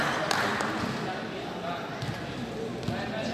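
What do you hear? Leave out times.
Volleyball players' shouts and chatter echoing in a large indoor sports hall.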